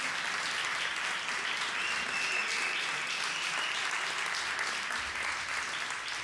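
Audience applauding, a dense patter of clapping that fades out near the end.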